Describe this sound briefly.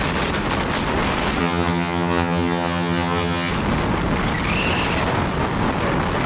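Steady road and wind noise of a vehicle driving along.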